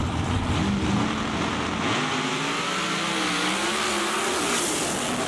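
Two nitrous big-block V8 drag racers, a pickup truck and a Camaro, launching side by side. A loud, heavy engine rumble gives way about one and a half seconds in to engines pulling hard down the track, their pitch climbing and dipping at the gear changes as they move away.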